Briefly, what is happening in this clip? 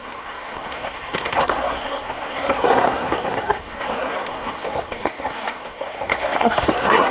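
Mountain bike rolling downhill on a rocky dirt singletrack: knobby tyres crunching over dirt and stones, with the bike rattling and knocking over bumps.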